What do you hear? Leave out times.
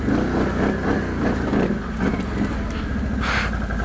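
ATV engine running steadily while riding an off-road trail.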